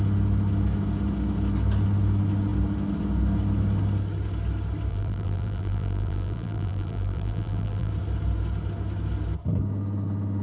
Sound effects > Objects / House appliances
Dish washer inside - Dji3 dual L in R out.
Subject : Recording a dish washer with Dji Mic 3s, L side is inside a glass jar inside the dishwasher, R is clipped to the lower right side. Date YMD : 2025 September 14 Location : Gergueil 21410 Bourgogne-Franche-Comté Côte-d'Or France. Hardware : Dji mic 3 Weather : Processing : Trimmed synced and panned and normalised in Audacity. Notes : Left side switches off mid take, I think the recorder of the water made the mic over-heat and shut off. Not very interesting to hear the insides, looks like it's mostly the jet of water splashing into whatever you have covering the microphone.
dish, dish-washer, dji, dji-mic3, inside, mic3, omni, washer, washing